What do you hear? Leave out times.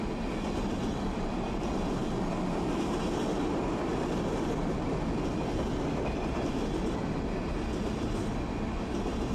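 Freight train of covered hopper cars rolling past close by: a steady, loud rumble of steel wheels on the rails.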